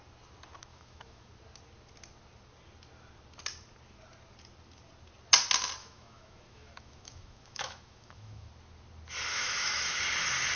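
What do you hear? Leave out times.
A few faint clicks and knocks of handling.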